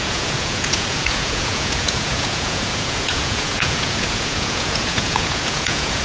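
Scattered small sharp ticks over a faint steady hiss. The loudest tick comes about three and a half seconds in, and a quick group of three follows near the end.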